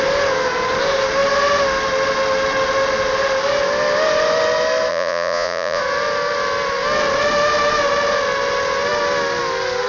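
Motors and propellers of a 250-size FPV racing quadcopter, heard from a camera mounted on the quad, whining steadily in flight. The pitch wavers gently with throttle and sags briefly about eight and a half seconds in.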